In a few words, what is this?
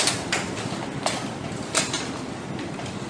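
unicycle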